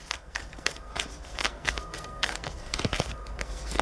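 Tarot cards being handled: an irregular string of light flicks, taps and slides as cards are drawn off the deck and laid down.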